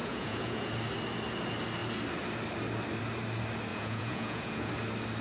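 New York City subway train running along the station platform: a loud, steady rumble of wheels on rails, with a faint steady high whine above it.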